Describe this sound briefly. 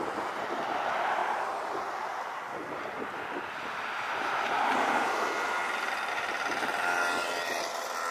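City street traffic.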